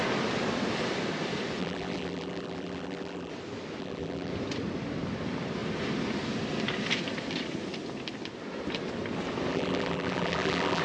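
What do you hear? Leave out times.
Waves breaking and washing over a shingle beach, with wind on the microphone.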